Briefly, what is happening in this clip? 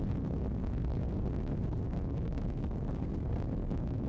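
Airbus A330 jet engines at takeoff thrust, heard from inside the cabin over the wing: a loud, steady low rumble through the takeoff roll, liftoff and initial climb.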